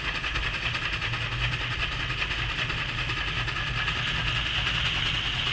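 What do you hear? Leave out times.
Narrow-gauge coal-fired steam train running: a steady rush of moving-train noise that grows slowly louder.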